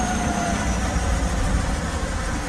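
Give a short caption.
Perkins-engined 500 kVA diesel generator set running down after shutdown: its hum slides down in pitch and fades.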